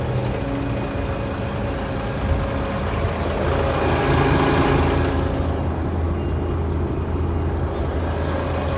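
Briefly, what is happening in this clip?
Diesel engine of a DAF CF 460 tractor unit (Paccar 460 bhp Euro 6) idling steadily.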